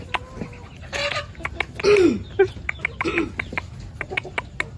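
Chickens clucking: four short calls, each falling in pitch, the loudest about two seconds in, among many sharp little clicks.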